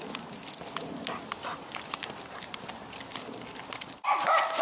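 Footsteps and a dog's claws on pavement, then a dog barking twice, loudly, about four seconds in.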